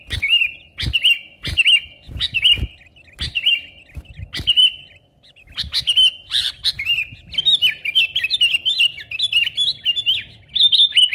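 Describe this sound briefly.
Sooty-headed bulbul (kutilang) singing lively.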